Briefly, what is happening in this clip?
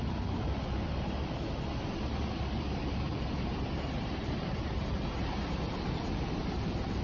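City street traffic: buses and cars passing, with a steady road hum.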